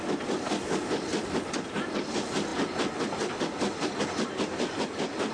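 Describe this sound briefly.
Steam locomotive hauling the train, heard from a coach behind it: a quick, even exhaust beat as it works, with the train's wheels clattering along the rails.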